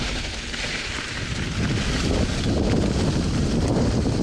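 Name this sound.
mountain bike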